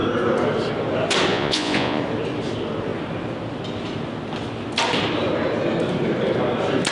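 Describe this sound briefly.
Compound bows being shot.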